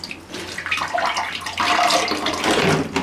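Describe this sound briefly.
Water splashing and dripping as a string mop is dunked and wrung out in a plastic mop bucket's wringer basket.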